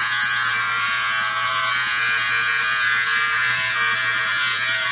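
Electric beard outliner (hair trimmer) buzzing steadily as it trims a beard line.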